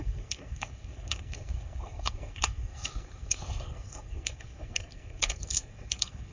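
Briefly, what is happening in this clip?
Crunching and chewing of crispy egg-battered fried shrimp, many short crisp crunches scattered irregularly.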